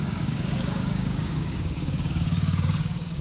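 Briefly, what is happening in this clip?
Steady rain.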